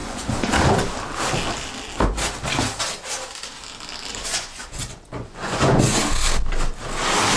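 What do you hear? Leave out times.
A cardboard box being opened and unpacked: cardboard flaps and packing rustling and scraping, with a few dull knocks as a small metal stove is handled and lifted out.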